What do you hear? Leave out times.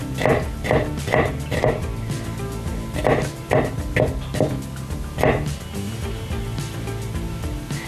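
Chef's knife dicing pickles on a wooden cutting board.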